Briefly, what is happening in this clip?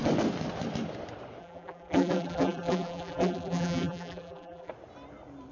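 Röder 'Verführung' 114-shot, 25 mm fireworks compound firing.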